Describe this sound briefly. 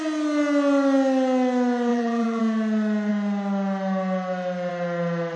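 MEZ H1/B2 rotary siren sounding the Czech fire alarm signal.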